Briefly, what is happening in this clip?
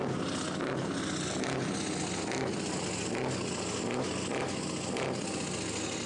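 Scania V8 truck with open exhaust pipes running loud as it rolls slowly past.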